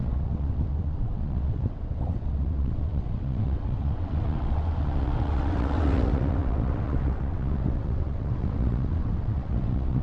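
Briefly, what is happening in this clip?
Wind buffeting the microphone over the steady road noise of a car driving along a town street.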